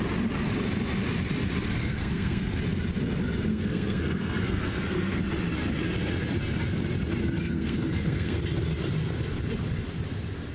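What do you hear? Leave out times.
German class E94 'Crocodile' electric locomotive approaching with a rumble.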